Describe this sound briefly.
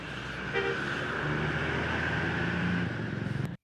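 An intercity coach bus pulling away close by, its engine growing louder.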